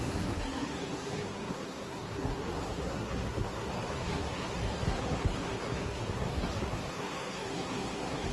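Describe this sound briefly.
Sea surf: waves breaking and rushing in a steady wash of noise, with wind rumbling on the microphone at times.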